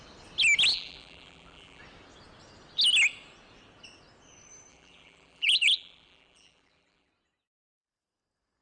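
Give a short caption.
Bird calls in three parts.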